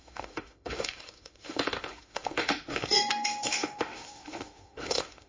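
Fingers squeezing and pressing soft slime, with irregular sticky crackles and small pops. About three seconds in, a sharp chime-like ring starts and holds a steady tone for about two seconds.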